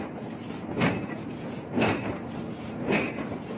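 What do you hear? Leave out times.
Heavy forge-shop machinery.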